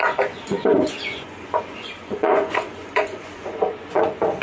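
Wooden rolling pin rolling and knocking on a wooden board: a series of irregular short knocks and clatters.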